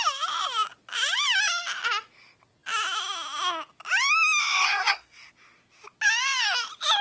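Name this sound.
baby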